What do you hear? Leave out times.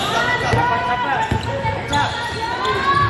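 Live basketball game sound in a gym: the ball bouncing on the hardwood court and sneakers squeaking in short bursts as players cut and run, with voices calling out and the hall echoing.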